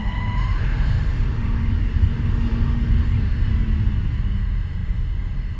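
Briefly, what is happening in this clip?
Race car engine heard from inside the cockpit, pulling hard with revs climbing.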